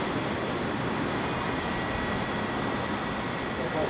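Steady noise of process machinery running: pumps and plant equipment, with a faint constant high whine.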